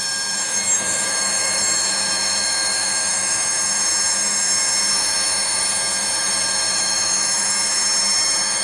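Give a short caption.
Hot air rework gun blowing steadily, an even whine with several steady high tones, heating the device's frame to soften the screen adhesive.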